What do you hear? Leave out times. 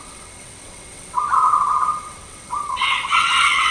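Zebra dove (perkutut) cooing.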